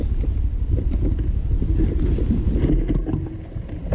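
Motorcycle riding over a rough, rocky dirt road: steady low engine rumble mixed with wind noise on the microphone and irregular knocks from the rough surface, dropping a little near the end.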